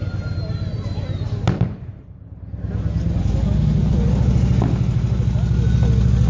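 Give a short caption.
Aerial firework shells bursting: a heavy low rumble with repeated sharp bangs that briefly choke the phone's microphone several times, and crowd voices under it.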